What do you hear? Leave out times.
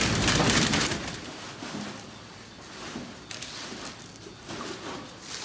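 Masking paper and tape being torn off a vehicle and crumpled up.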